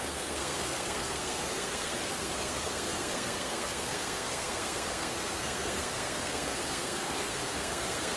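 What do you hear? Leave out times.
Heavy downpour of rain falling steadily and evenly onto paving, with water pouring off the edge of a roof canopy.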